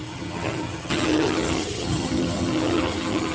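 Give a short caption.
Pressure washer running with a steady motor hum under the hiss of its high-pressure water jet striking sheet-metal car body panels, blasting off paint softened in an alkaline stripping bath.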